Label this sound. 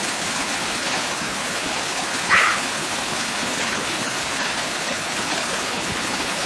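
animal call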